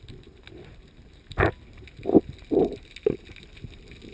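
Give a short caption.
Underwater sound through a camera's waterproof housing.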